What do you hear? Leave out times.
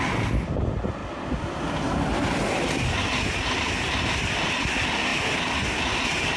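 Intercity passenger trains passing at speed.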